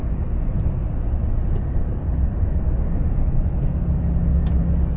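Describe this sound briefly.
Inside a Volvo FH truck's cab: steady low engine and road rumble while driving, with a few faint scattered ticks.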